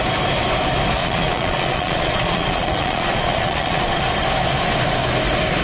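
Liquid nitrogen boiling off steadily in two copper LN2 CPU pots as they are poured down toward full pot.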